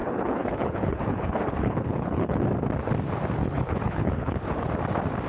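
Strong gusting wind buffeting the microphone, a loud, uneven rushing roar from the 25–35 knot gale blowing over the open lake.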